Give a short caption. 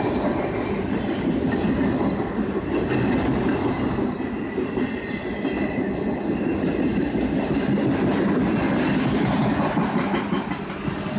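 Freight train of autorack cars rolling steadily past: loud, continuous rumble and clatter of steel wheels on the rails, with high wheel squeal coming and going.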